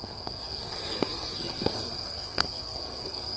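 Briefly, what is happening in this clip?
Insect chorus: a steady, high-pitched drone held at one pitch, with a few light clicks scattered through it.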